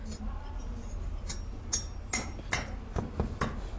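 Cylinder head of a TVS XL Super moped engine being seated by hand onto the cylinder and its studs, giving a string of light, sharp clicks and taps, roughly two or three a second, from about one and a half seconds in.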